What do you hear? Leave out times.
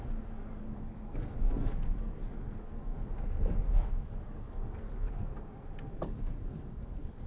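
Car driving along a city street, heard from inside the cabin: a steady low rumble of engine and road noise.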